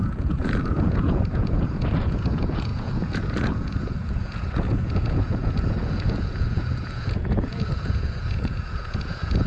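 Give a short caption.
Wind buffeting the microphone over the rumble of a mountain bike's knobbly tyres rolling fast down a gravel track.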